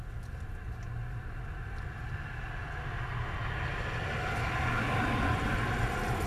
hidden sounds, omnidirectional microphones in two frequency-filtering trash bins at Tallinns main train station. the frequency is dictated by the amount of trash.